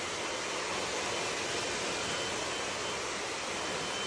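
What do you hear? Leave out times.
Handheld hair dryers blowing steadily on wet hair.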